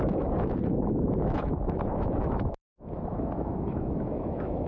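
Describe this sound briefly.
Seawater sloshing and splashing around a surfboard as the surfer paddles with his hands, over a steady low rumble of wind and water on the board-mounted camera's microphone.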